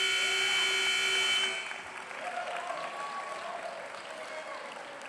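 Gym scoreboard buzzer sounding loudly for about two seconds to end the wrestling bout, cutting off suddenly, followed by crowd applause and cheering voices.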